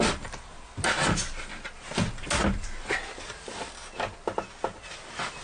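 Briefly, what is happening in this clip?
A sheet of 3/4-inch plywood being handled and fitted into a van's wall framing.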